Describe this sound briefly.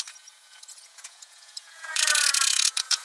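Small corded power tool cutting laminated melamine board.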